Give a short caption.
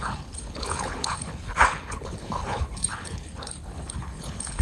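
Two Siberian huskies play-fighting in snow.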